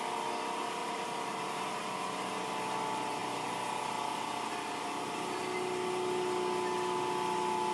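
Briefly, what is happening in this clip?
Hiroden 3900-series tram running, heard from inside the car.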